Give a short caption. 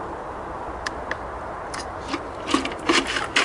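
Plastic button clicks and handling knocks on the timer control panel of a 12-volt automatic feeder: a few single clicks.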